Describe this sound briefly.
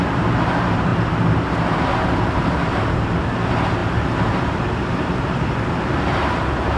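Steady rumble of road traffic and engines.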